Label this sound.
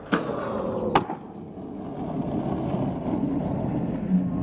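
skateboard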